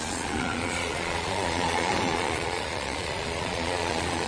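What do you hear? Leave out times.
Express passenger train running through a station at speed.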